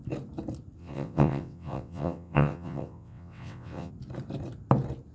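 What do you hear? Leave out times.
Stone pestle (tejolote) pounding and grinding green chiles in a volcanic-stone molcajete.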